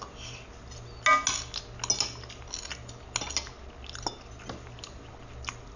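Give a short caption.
Metal fork and spoon clinking and scraping against a plate in irregular sharp clicks, with chewing between them. A faint steady low hum runs underneath.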